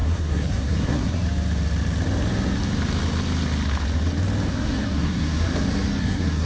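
ATV (quad bike) engine running steadily at riding speed, heard from on board as it travels a bumpy dirt track, with a heavy low rumble.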